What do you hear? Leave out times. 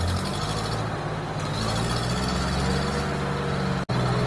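Tractor engine driving a Foley Belsaw M-14 circle sawmill, its large blade spinning free with no log in the cut.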